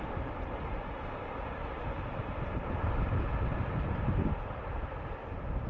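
Steady rushing of a shallow mountain river flowing over stones, with a low rumble underneath.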